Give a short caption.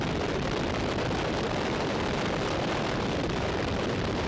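Abarth 500's turbocharged four-cylinder engine running hard on a track run, loud and unbroken, mixed with heavy wind buffeting on an outside-mounted camera microphone.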